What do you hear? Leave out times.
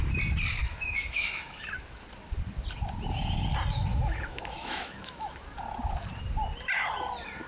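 Tiny lion cubs mewing with high, falling calls among bird calls in the bush, with a few low rumbles.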